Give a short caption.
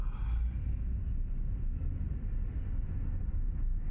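A car driving, heard from inside the cabin.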